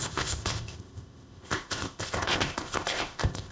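Tarot deck being shuffled by hand: rapid runs of crisp card clicks and flicks, easing off briefly about a second in, then picking up again and stopping near the end.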